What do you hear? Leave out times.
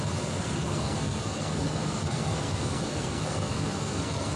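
Steady in-flight cabin noise of an Airbus A319 on approach: rushing air with a low hum and faint high whines from its twin jet engines, unchanging throughout.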